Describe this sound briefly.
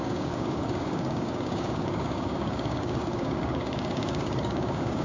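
Engines of large wooden fishing boats running steadily at close range as the boats push through rough water.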